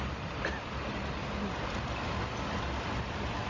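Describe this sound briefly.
A procession of farm tractors, modern and vintage, driving slowly past one after another, their engines running steadily.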